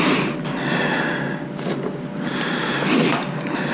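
Handling noise of a replacement brush being fitted into an upright vacuum's head by hand, with one short, louder sound about three seconds in.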